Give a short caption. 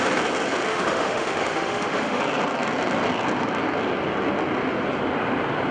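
Jet engine noise from the Blue Angels' four F/A-18 Hornets flying overhead in diamond formation.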